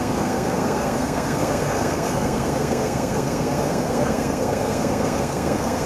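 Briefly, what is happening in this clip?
Rescue helicopter hovering low overhead: steady, loud rotor and engine noise with the fast, even chop of the main rotor blades.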